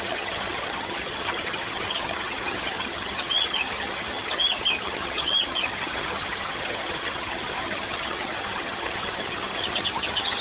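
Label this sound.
stream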